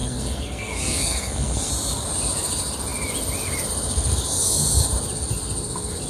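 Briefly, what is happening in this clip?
Steady high-pitched drone of insects.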